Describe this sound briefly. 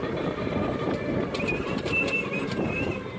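A vehicle jolting along a rough, muddy dirt road: a steady rumble with frequent rattles and knocks from the body over the bumps, and short high squeaks now and then.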